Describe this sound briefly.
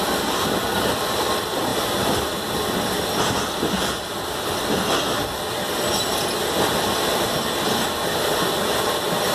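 Fareed Express passenger train running along the track, heard from aboard a coach: a steady noise of wheels on rails that holds at one level throughout.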